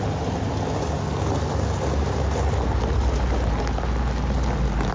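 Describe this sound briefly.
Two Tracker Off Road 800SX side-by-side utility vehicles rolling slowly over gravel and pulling up. Their three-cylinder engines give a low, quiet hum under the crunch of tyres on gravel.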